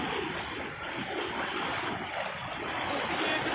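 Muddy floodwater rushing steadily over a road, with splashing from feet wading and dragging through the current.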